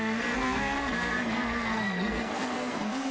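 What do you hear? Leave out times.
Rally hatchback race car engine revving hard, its pitch climbing and dropping with each gear change and lift.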